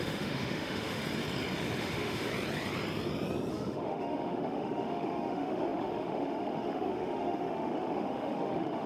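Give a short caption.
Portable gas stove burner under a Bemco Backpacker Oven, burning at full flame with a steady, loud hiss while the oven heats up to baking temperature. The sound's character shifts slightly a few times.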